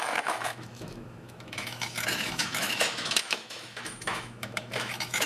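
Quarters clinking and dropping in a coin pusher arcade machine: a rapid, irregular clatter of metal coins.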